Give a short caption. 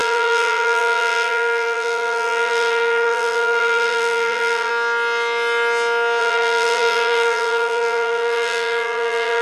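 ACA Cyclone 125 mechanical tornado siren sounding a loud, steady tone during a test, held at one constant pitch at full speed.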